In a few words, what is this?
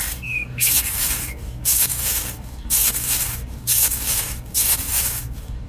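shovel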